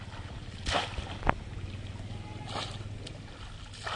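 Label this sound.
water splash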